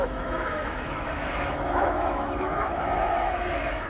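A dog growling and giving a few short barks or whines over a steady low rumble.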